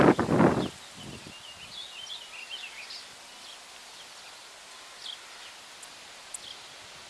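A loud, breathy rush of noise lasting about a second at the start, then faint bird chirps over a quiet outdoor background.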